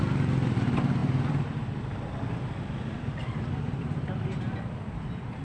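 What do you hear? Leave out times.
Busy street traffic: the steady running of motorcycle and tricycle engines in slow traffic, with a few short high chirps. A louder engine passes close by late on.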